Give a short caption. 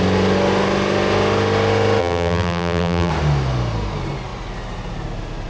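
2024 Toyota Tacoma's 2.4-litre turbocharged four-cylinder running in place, its exhaust leaving through a home-made rear-axle exhaust dump with the resonator and tip removed.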